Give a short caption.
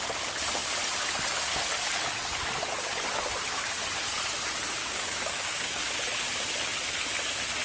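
Small waterfall: thin streams of water falling over stepped rock ledges and splashing into a shallow pool, a steady rush of water.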